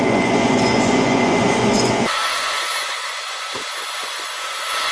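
Steady hiss and hum of the workshop, with a few faint light clicks of small steel valve spring seats being set into their pockets on the aluminium cylinder head.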